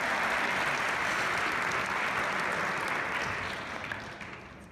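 Large audience applauding, the clapping dying away over the last second or two.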